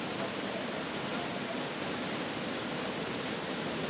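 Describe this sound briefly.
Empress Falls waterfall, a steady rush of falling water. Its loudness and brightness jump abruptly several times through the stretch.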